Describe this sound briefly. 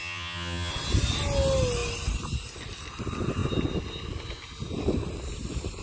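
Wind buffeting the microphone, with the faint whine of a small radio-controlled model airplane's motor and propeller rising and falling in pitch as the plane flies past.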